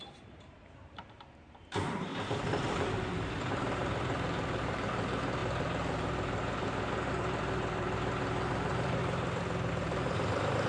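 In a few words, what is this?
tractor engine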